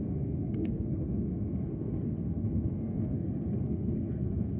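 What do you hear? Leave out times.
Jet airliner cabin noise during the climb after takeoff: a steady, loud drone of the engines and the air rushing past the fuselage, heard from inside the cabin.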